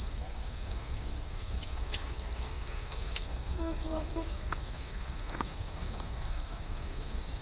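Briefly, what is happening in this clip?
Steady, high-pitched drone of an insect chorus.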